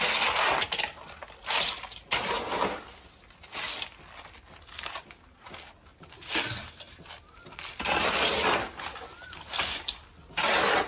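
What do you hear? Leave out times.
A hand hammer breaking up stone and concrete, with irregular cracking and crunching strokes.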